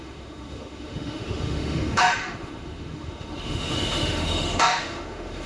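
Two short vehicle-horn toots about two and a half seconds apart, over a steady low rumble.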